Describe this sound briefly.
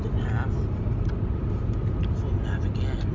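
Steady low rumble of a car heard from inside the cabin, with a few short sharp sounds over it.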